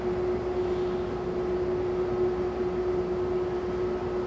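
Steady background hum with one constant tone over an even noise bed, like ventilation or shop machinery; threading the rod by hand makes no sound that stands out above it.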